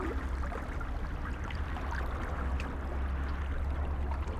Mediterranean Sea, Saintes-Maries-de-la-Mer, Frankreich - Waves on the breakwater
Mediterranean sea, lapping on the shore on a calm evening. from the shore people and cars can be heard. Binaural recording. Artificial head microphone set up on some rocks on a breakwater, about 2 meters away from the waterline. Microphone facing north east. Recorded with a Sound Devices 702 field recorder and a modified Crown - SASS setup incorporating two Sennheiser mkh 20 microphones.
France métropolitaine, France, 18 October 2021, ~19:00